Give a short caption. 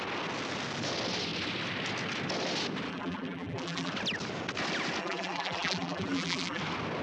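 Sustained battle gunfire: rapid machine-gun fire mixed with heavier gun and artillery shots, one after another with no let-up.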